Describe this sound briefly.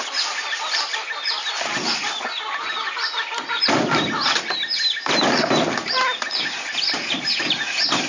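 Baby chicks peeping over and over in short high chirps.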